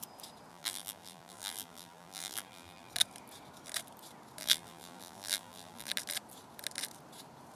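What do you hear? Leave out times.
Leatherman Wave multi-tool's knife blade shaving thin curls off a wooden stick for fine tinder.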